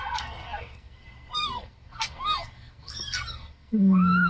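Newborn kittens mewing: about five short, thin mews that rise and fall in pitch. The last, about four seconds in, is the loudest and has a deeper note under it.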